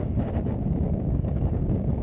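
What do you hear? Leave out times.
Kawasaki ER-5's parallel-twin engine running through a short Delkevic Mini 8-inch slip-on exhaust while the bike is ridden, loud and steady, picked up close from the fuel tank.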